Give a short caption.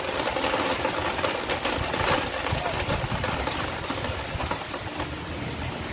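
Light rain tapering off: a steady soft hiss with scattered drips and taps. A few low rumbles come and go.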